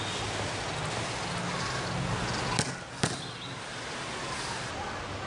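A basketball bouncing twice on a hard court, two sharp slaps under half a second apart about two and a half seconds in, over a steady low background hum.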